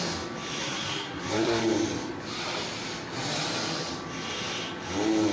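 Forceful, noisy breathing through the nose with one nostril held closed, in a steady rhythm of roughly one stroke a second, as in alternate-nostril pranayama. A short voiced sound breaks in about one and a half seconds in and again near the end.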